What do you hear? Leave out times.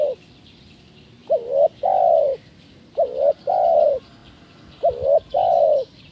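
Spotted dove cooing.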